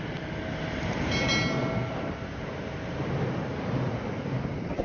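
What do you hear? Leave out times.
Diesel train running past: a steady rumble of engine and wheels on rail.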